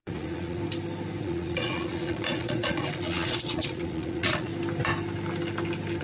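A slotted spatula scraping and tapping against a non-stick frying pan with a flatbread frying in it, several sharp clicks among the scrapes, over a steady low hum.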